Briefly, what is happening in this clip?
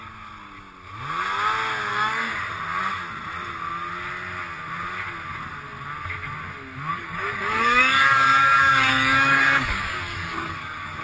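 Two-stroke snowmobile engine, bored out to 880 cc and being broken in, running under load with the revs rising and falling as it rides.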